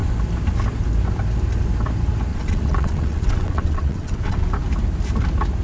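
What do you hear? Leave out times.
Vehicle driving slowly on a sandy dirt road, heard from inside the cab: a steady low rumble of engine and tyres.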